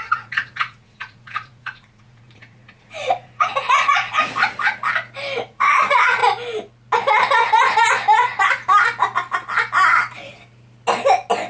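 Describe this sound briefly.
A young boy laughing hard in several long fits, with short quieter gaps between them.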